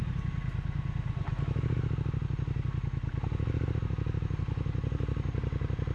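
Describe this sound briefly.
Triumph Speed Twin 1200's 1200 cc parallel-twin engine running at low, changing throttle over rough dirt, its note dropping and picking up again several times.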